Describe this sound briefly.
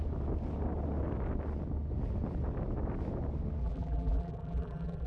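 A small boat's engine running steadily as the boat moves across open water.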